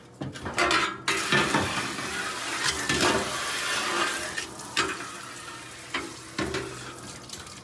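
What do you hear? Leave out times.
A refrigerator's metal condensate drain pan being scrubbed clean of corrosion and copper patina: fast, steady rubbing strokes.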